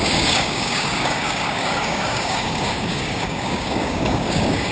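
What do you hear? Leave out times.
Wind buffeting the microphone in uneven gusts.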